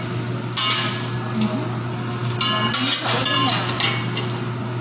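Metal teppanyaki spatula and fork clinking and striking against each other and the steel griddle: a few sharp, ringing metallic hits, with a denser clatter about two and a half seconds in. A steady low hum runs underneath.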